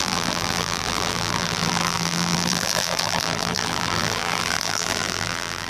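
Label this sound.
small engine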